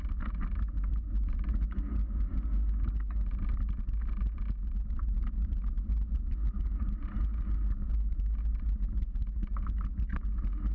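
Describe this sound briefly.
Loud, steady wind buffeting and rumble on a bike-mounted GoPro as a 29er mountain bike rolls along a dirt trail, its tyres and frame rattling, with many small clicks over the ground.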